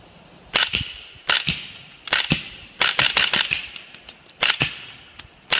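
Suppressed 300 AAC Blackout AR rifle with a 12.5-inch barrel and a SilencerCo Saker 7.62 suppressor, firing subsonic 187-grain rounds: about a dozen short, sharp shots, each with a brief ringing tail. Spaced single shots come first, then a quick string of about five shots about three seconds in, and more shots near the end.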